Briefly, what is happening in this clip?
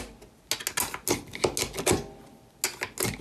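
9mm cartridges pressed one by one into a Ruger P89/P95 double-stack steel magazine through an orange PETG plastic speedloader.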